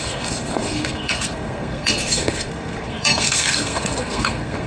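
Metal serving spoon clinking and scraping against a stainless steel bowl and plate while curry is ladled out. About five sharp, ringing clinks, the loudest about three seconds in.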